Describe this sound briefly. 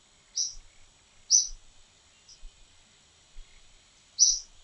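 A bird chirping over and over.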